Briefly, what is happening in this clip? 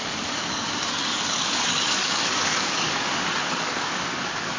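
Standard gauge tinplate toy train running laps on metal track.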